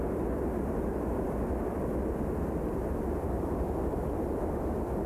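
Steady low rumbling outdoor noise, even throughout, with no distinct events or pitched sounds.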